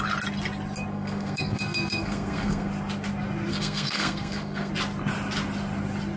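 A paintbrush clinking against a glass water jar several times in quick succession, each clink ringing briefly. About three and a half seconds in comes a short, louder rustling swish.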